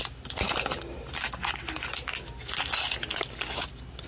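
Small plastic bead bag crinkling in short, irregular crackles as it is opened and the metal chandelier findings inside are taken out.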